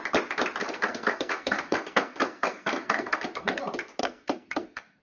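A small group of people applauding, the separate hand claps easy to pick out, thinning out and stopping about four and a half seconds in.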